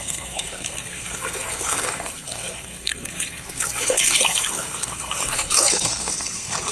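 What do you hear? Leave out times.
Shallow seawater trickling and lapping among shore rocks, with a few sharp clicks.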